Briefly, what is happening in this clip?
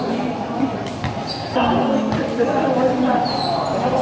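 A volleyball being struck again and again in play: sharp slaps of hands on the ball as it is served, set and spiked, and thuds on the court floor.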